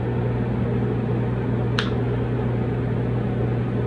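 A steady low hum, with one short sharp click about halfway through.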